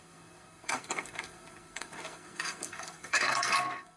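Metallic clinks and knocks as an aluminium sheet is handled on a CNC router bed, with a louder scraping rattle about three seconds in, over a faint steady low hum.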